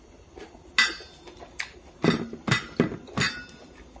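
A person eating by hand at a metal tray: a short suck or slurp as a bite goes into the mouth, then about five sharp clinks and knocks of tableware over the next few seconds.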